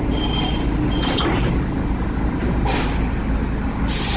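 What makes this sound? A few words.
train door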